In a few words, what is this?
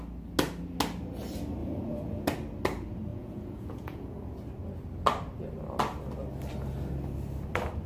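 bicycle parts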